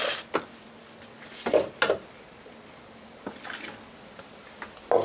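Water rinsing out a juicer's plastic pomace container stops suddenly about half a second in. A few short knocks and clatters of the plastic parts being handled follow, the sharpest near two seconds in and near the end.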